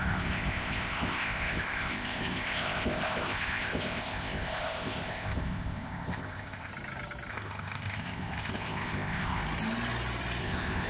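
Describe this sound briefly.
Bobcat CT335 compact tractor's diesel engine running as it is driven and worked, revving up and down several times.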